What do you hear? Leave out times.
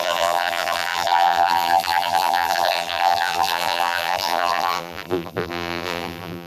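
Wort pouring in a steady stream from a plastic bucket into a stock pot, the grain bag held back as the runnings from sparging are collected for the boil.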